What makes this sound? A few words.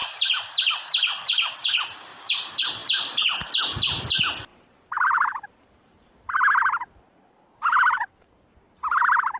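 squirrel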